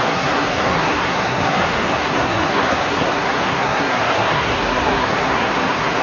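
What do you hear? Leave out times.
Steady rushing splash of water from a garden fountain.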